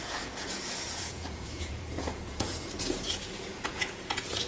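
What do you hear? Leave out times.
Fingers rubbing a freshly glued paper door flat onto a paper tag.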